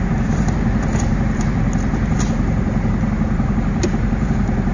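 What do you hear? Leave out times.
Steady low hum of a vehicle engine idling, with a few sharp knocks.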